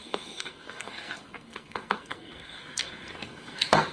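Chopsticks and spoons clicking against glass noodle bowls while people eat noodles, with a sharp clink about four seconds in.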